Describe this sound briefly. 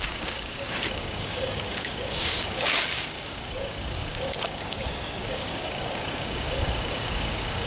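A fishing cast.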